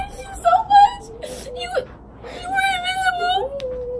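A young girl whimpering and crying in high, wavering wails, after a short thump right at the start.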